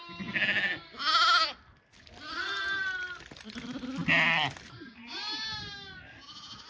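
A flock of sheep and lambs bleating: about seven quavering calls one after another, some short and high, some longer and lower, from several animals.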